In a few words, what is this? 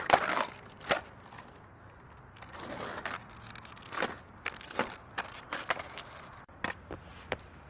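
skateboard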